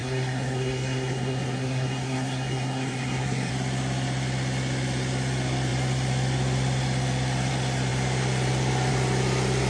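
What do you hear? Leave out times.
Engine of a 10¼-inch gauge miniature diesel-outline locomotive running at a steady pitch as it hauls a train, growing louder as it draws near.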